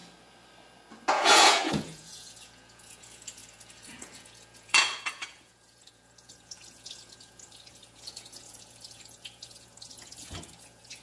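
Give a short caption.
Kitchen tap water running over raw chicken drumsticks as they are rinsed by hand in a steel sink, with small splashes and knocks.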